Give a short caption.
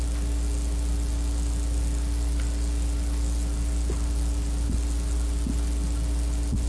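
Steady electrical mains hum on a cassette recording.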